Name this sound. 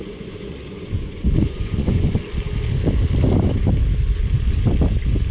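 wind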